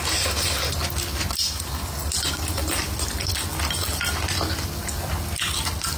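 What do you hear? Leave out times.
Close-up eating sounds: chewing and biting mouthfuls of rice and green peppers, with frequent short, irregular clicks of wooden chopsticks against a ceramic bowl.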